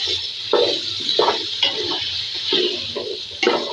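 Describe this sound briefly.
Vegetables sizzling in hot oil in a pot while a wooden spatula stirs them, with irregular scrapes and knocks against the pot.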